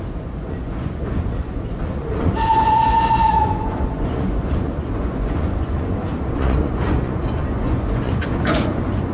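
Replica steam-type locomotive of a small tourist mine train running toward the listener, with a steady low rumble from the wheels on the track. About two and a half seconds in it sounds one whistle blast, a single steady note about a second long; a sharp clack comes near the end.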